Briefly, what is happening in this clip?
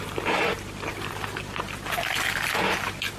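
Close-miked eating sounds of roast chicken: small wet clicks as fingers pull at the meat, and chewing and mouth sounds.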